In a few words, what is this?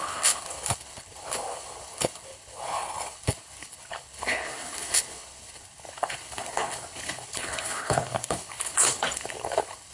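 breathing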